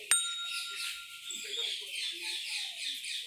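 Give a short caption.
Dense chorus of many small birds chirping and chattering.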